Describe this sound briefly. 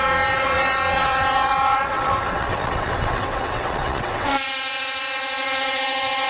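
Diesel locomotive air horns sounding a series of blasts over the rumble of the train.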